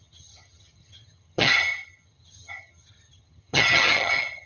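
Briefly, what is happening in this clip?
Barbell straight-leg deadlift reps.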